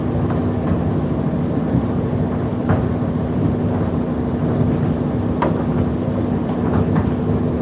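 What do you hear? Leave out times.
Indesit IDC8T3 condenser tumble dryer running mid-cycle: a steady motor and fan hum over the rumble of the turning drum, with irregular light clicks and knocks from the load tumbling inside.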